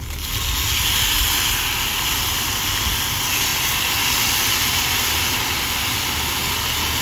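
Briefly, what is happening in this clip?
Marinated kalbi beef short ribs sizzling on a hot Blackstone griddle's flat steel top.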